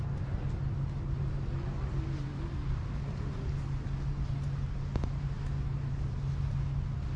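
A steady low engine hum with wind rumbling on the microphone, and a single sharp click about four and a half seconds in.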